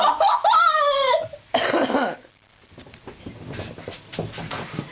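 A person's loud wordless cry, high and swooping up and down in pitch, then a second shorter cry about two seconds in. After that come scattered knocks and rustling.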